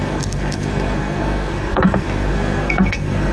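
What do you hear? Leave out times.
Light clicks and clinks of small objects being handled on a table.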